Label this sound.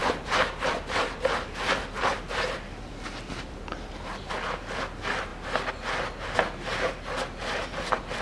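rag scrubbing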